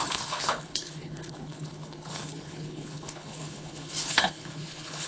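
Handling noise from a phone being set up on a kitchen table: light rustling and scattered small clicks and taps, over a faint steady hum.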